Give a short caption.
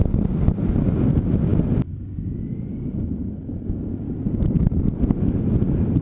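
Rushing wind on the microphone of a motorcycle-mounted camera at road speed, low and dense.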